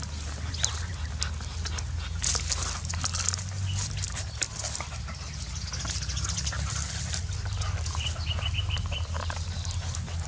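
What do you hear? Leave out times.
Puppies gnawing and chewing on a dry palm frond stalk among dry palm leaves: scattered crunching, crackling and rustling clicks over a steady low rumble.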